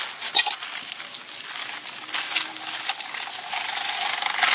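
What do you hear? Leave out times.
Dry grass seed stalks crackling and rustling as they are trodden underfoot in soft-soled clogs on a plastic tarp, threshing out the seed.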